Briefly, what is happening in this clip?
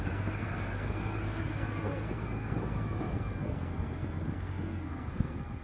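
TCM 815 wheel loader's diesel engine running under working load, its pitch stepping up and down as the revs change, with a wavering whine rising and falling over it.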